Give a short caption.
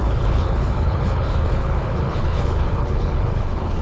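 Motorcycle engine running at low riding speed, a steady low rumble that rises and falls a little, with wind and road noise on the camera's microphone.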